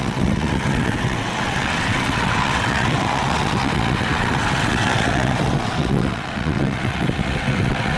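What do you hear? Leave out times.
Highway traffic passing close by, semi trucks among it: a steady rush of tyre and engine noise.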